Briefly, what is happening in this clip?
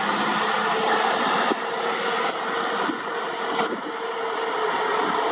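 Kubota M6040SU tractor's diesel engine running steadily under load as it pulls a rotary tiller through wet paddy mud.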